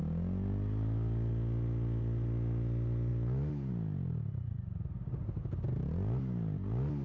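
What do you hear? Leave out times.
TVS Apache RTR 200 engine revved through its dual-barrel exhaust.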